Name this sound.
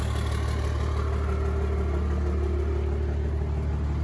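pickup truck engine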